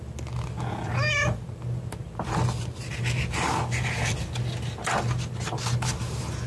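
A domestic cat meows once, a short call that bends in pitch about one and a half seconds in. Later a page of a paperback coloring book is turned with a crisp paper rustle.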